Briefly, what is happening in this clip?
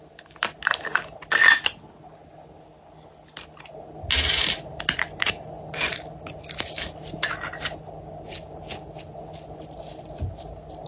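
Hands handling slime and small plastic slime containers: scattered sharp clicks and crackles, some in short clusters, as slime is squeezed out of its packs and a container lid is worked open.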